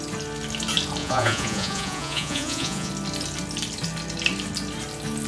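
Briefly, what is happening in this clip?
Butter sizzling in a covered frying pan where a cobia fillet braises with rosemary.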